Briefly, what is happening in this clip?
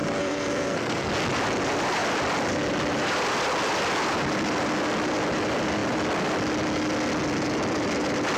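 Suzuki RM125 single-cylinder two-stroke engine running hard as the bike rides along.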